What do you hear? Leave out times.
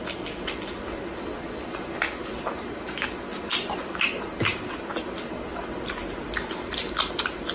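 Close-miked eating: wet chewing, smacking and crunchy bites of chicken liver and gizzard curry with rice eaten by hand, in many short irregular clicks.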